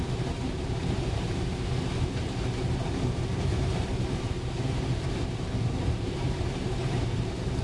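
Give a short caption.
International 1480 axial-flow combine running steadily under load while harvesting corn, heard from inside the cab: an even drone of the engine and machinery with a steady low hum.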